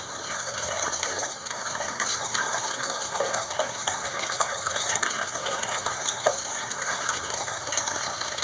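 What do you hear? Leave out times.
Water falling out of a concrete storm drain, a steady splashing rush.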